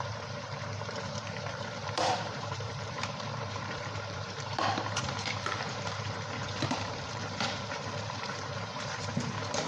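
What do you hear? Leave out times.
Kitchen sounds at a pot of meat on a gas stove: a steady background hum with scattered sharp clicks and knocks.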